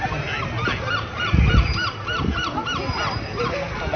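An animal calling in a quick series of about nine short calls, each rising and falling in pitch, about four a second, over outdoor background noise. A low thump comes about one and a half seconds in.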